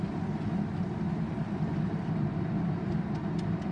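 A steady low rumble of kitchen background noise, with a few light clicks near the end from a wooden spoon working in a frying pan.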